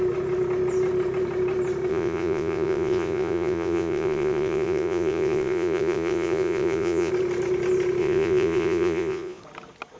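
Small boat's outboard motor running at a steady speed, then cut off suddenly about nine seconds in, leaving only faint water sounds.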